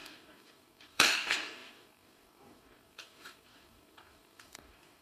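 .22 rimfire smallbore target rifle shots in a reverberant hall: a sharp crack about half a second in with a ringing echo tail, the fading echo of another shot at the start, then several faint clicks.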